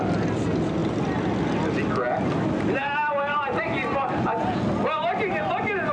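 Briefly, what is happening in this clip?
Stock car engines idling under a caution, with indistinct voices talking over them through most of the clip.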